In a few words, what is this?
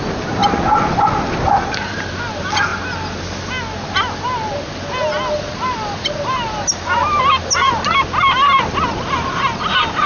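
bird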